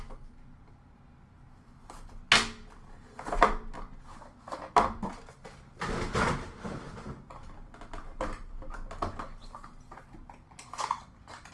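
Scattered clicks, taps and rustles of a trading-card box being opened and handled on a glass display counter, with a few sharper knocks spread through.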